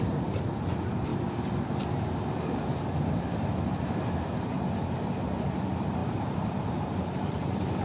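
A steady low engine drone under a constant rushing noise, most likely the speeding motor launch's engines and wash heard across the water.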